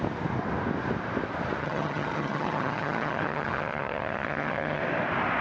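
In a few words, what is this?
jet engine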